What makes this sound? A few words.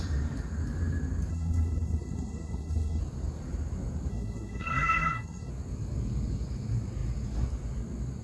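cat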